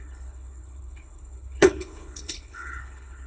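A few sharp metal clinks of a small steel cup knocking against a steel mixing bowl as rice flour is tipped and tapped out of it.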